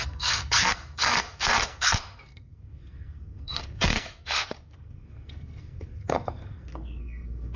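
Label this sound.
cordless drill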